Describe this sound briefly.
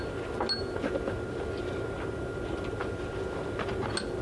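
Scattered metal clinks and knocks as a steel axle and its bearing fittings are handled and worked into place on a wooden sawmill carriage.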